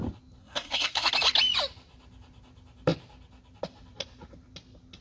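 A dog panting in a quick run of breaths lasting about a second, with a few scattered light clicks afterwards.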